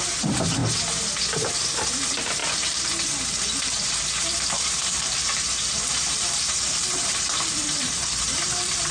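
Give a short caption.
Chicken thighs frying skin-side down in a nonstick pan, rendering in their own fat, with a steady sizzle. Three sharp clinks from a metal measuring spoon against the ceramic bowl stand out above it.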